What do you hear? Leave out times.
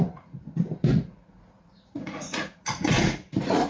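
Scattered clicks, knocks and light clatter as a lock cylinder in a plastic housing and metal picking tools are handled: the lock is turned back, freed from the vise and set down on the board. The clicks come in several short bursts.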